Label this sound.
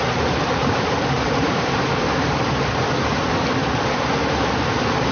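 rushing noise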